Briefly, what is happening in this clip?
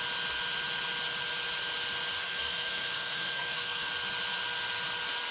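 DeWalt 611 router spinning an end mill on a CNC machine, milling a quarter-inch aluminium plate.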